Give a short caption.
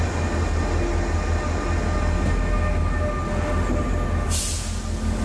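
DSB passenger train rolling past close by as it accelerates away from the platform.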